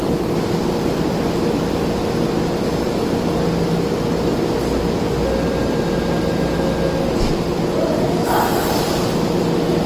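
Tokyo Metro Hibiya Line train standing at the platform with its doors shut, giving off a steady hum. A short hiss comes about eight seconds in.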